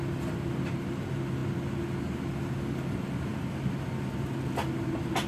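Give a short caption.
Cabin noise of a Boeing 787 Dreamliner taxiing, heard from a window seat: a steady engine hum and low drone at taxi power.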